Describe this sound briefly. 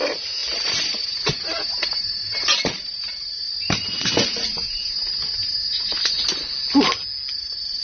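Dodos chisel-bladed pole pruner being thrust into oil palm frond bases.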